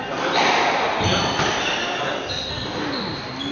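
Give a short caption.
Squash rally.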